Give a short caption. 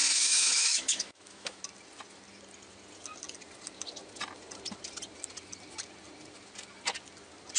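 Metal parts being handled and fitted: a circular saw's copper-wound stator pushed into its aluminium motor housing.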